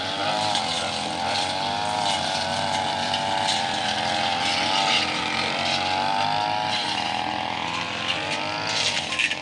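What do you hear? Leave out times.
Backpack brush cutters running while cutting undergrowth, their engine whine rising and falling as the throttles are worked, with occasional sharp ticks.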